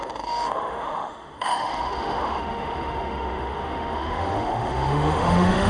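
Small engine of a radio-controlled model car catching and running about one and a half seconds in, then revving up with a rising pitch near the end as it pulls away.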